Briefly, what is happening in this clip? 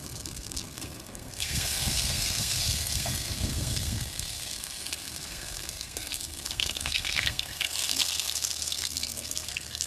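Battered pumpkin flowers deep-frying in hot oil in an iron wok: the oil sizzles, swelling and dying down several times, with the clicks and scrapes of a metal spatula turning the fritters.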